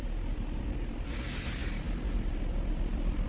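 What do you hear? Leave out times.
Inside a Cologne Stadtbahn light-rail car standing at a station: a steady low rumble with a few knocks.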